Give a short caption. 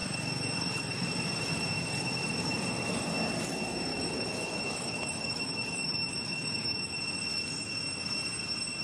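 A steady, high-pitched whine held at one unchanging pitch with several overtones, over a rough low rumble.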